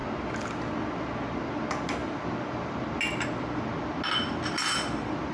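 Metal spoon stirring curry in a metal pot, clinking against the pot several times, with the loudest clanks in the second half.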